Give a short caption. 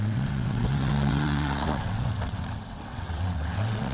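Small engine of a child's youth ATV (quad bike) revving up and easing off again and again.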